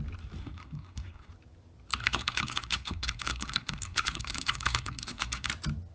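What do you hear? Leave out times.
Typing on a Ducky One full-size mechanical keyboard with clicky Cherry MX Blue switches and PBT keycaps: a fast, dense stream of key clicks.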